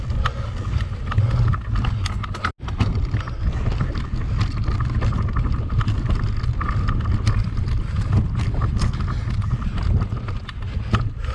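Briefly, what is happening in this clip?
Mountain bike ridden at race pace: a steady rush of wind on the microphone and tyre and trail noise.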